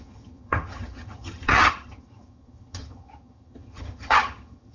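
Cleaver chopping squid on a plastic cutting board: about five separate, unevenly spaced chops, the loudest a little under two seconds in.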